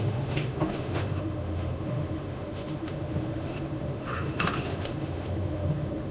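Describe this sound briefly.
Steel bowl clinking and scraping against a cooking pot as rice is tipped into boiling water, over a steady low hum.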